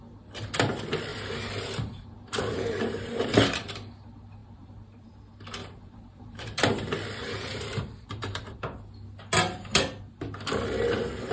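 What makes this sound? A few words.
CD player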